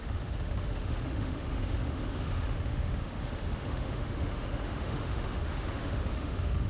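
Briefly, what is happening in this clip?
Steady wind rush on the microphone of a Kawasaki KLR 650 riding at speed, mixed with the motorcycle's engine and road noise.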